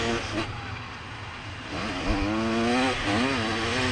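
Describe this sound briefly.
Motocross bike engine revving hard on board, its pitch climbing and dropping again and again as the rider accelerates, shifts and backs off through turns and jumps, with stretches of rushing noise.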